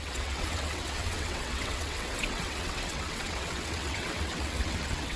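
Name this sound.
rain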